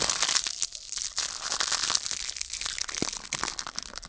Stretching a piece of plastic
Stretch, Hands, Plastic